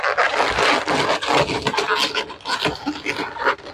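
Inflated latex modelling balloons rubbing and squeaking against each other as balloon eyes are twisted and pressed into place on a balloon head, starting suddenly.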